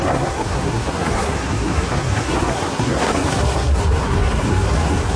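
Wind buffeting the microphone on a moving scooter, with the scooter's running motor underneath as an uneven low rumble.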